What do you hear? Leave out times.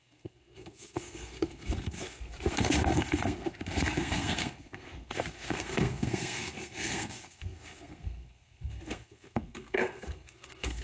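Handling noise from a handbag held close to the microphone: irregular rustling, rubbing and scraping with small clicks as hands move the bag and its lining about.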